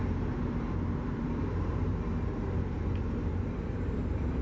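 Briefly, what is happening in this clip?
NJ Transit diesel locomotive engine running close by, a steady drone with a hum.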